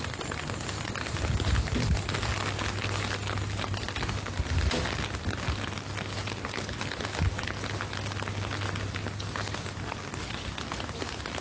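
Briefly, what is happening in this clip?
Rain pattering on an umbrella overhead, a dense stream of small drop taps with a few louder taps now and then, and footsteps on wet pavement. A low steady hum lies underneath.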